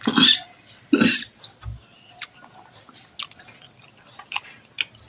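A man coughs twice, about a second apart, near the start. Faint mouth clicks and chewing noises follow.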